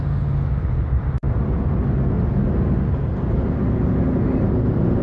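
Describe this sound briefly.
Street traffic rumble with indistinct voices.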